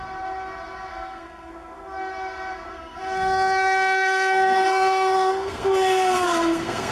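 Indian electric locomotive's air horn sounding in several long blasts. Its pitch drops as the locomotive passes, about five and a half seconds in, and then comes the loud rush and clatter of passenger coaches going by.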